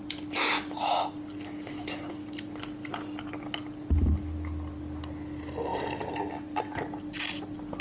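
Close-miked drinking of iced cola from a glass mug: a few sips and swallows, with a low thump about three and a half seconds in. A faint steady hum runs underneath.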